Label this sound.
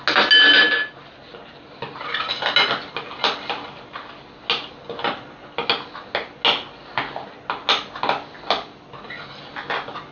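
spoon and bowl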